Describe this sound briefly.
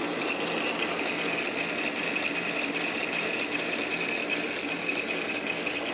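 Hendey engine lathe running under power, its headstock gearing and belt drive turning with a fast, steady mechanical clatter.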